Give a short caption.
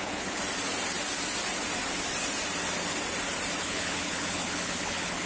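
CNC turning machine running a production cycle: a steady low hum of the spindle drive under a broad hiss.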